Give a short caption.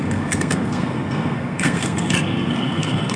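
A kitchen knife cutting a green chilli held in the hand: a few faint, crisp snips and clicks spread through, over low room noise.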